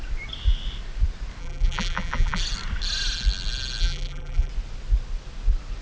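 Spinning reel's drag buzzing in short runs as a hooked carp pulls line, with a quick series of clicks about one and a half seconds in and low thuds about twice a second underneath.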